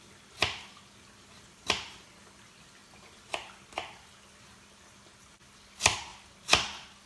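Kitchen knife chopping cabbage on a cutting board: six slow, unevenly spaced cuts, each a sharp knock that fades quickly.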